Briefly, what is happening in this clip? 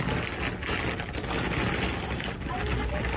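Clothing rustling and crinkling as hands adjust a dress on the wearer, with many small handling noises.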